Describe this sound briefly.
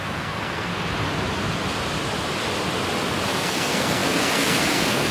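Small waves washing onto a pebble beach.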